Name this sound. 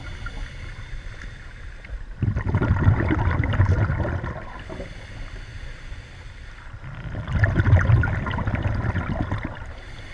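scuba bubbles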